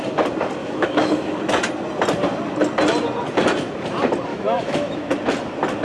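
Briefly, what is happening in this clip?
Heritage steam train passing at close range.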